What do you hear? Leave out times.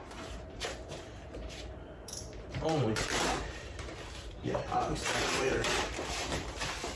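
Vinyl wrap film being handled and pressed onto a car body panel with a squeegee: short scratchy strokes and crinkling rustles, with an indistinct voice heard a few times.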